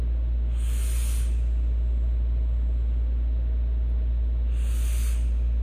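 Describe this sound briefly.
A person vaping an e-cigarette.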